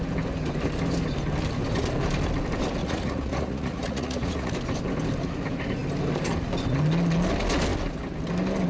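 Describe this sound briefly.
Off-road rally car's engine working hard, the revs climbing and dropping back several times as it changes gear. Under it runs a constant rattle of the vehicle on rough track, with frequent sharp knocks from bumps.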